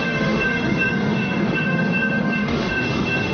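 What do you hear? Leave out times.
CSX business train passenger cars rolling past: a steady rumble of steel wheels on rail, with a steady high ringing tone over it.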